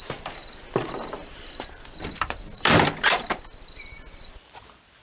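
Crickets chirping steadily in a film soundtrack, with soft knocks and two heavy thuds about two and a half seconds in, the first the louder. The sound drops away almost to nothing near the end.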